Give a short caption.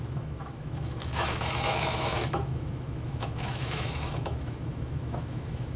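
Scissors cutting foam padding under a guitar pickup.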